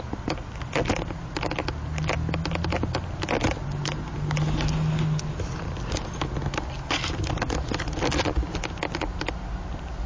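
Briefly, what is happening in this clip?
Handling noise from a handheld camera's microphone being moved about.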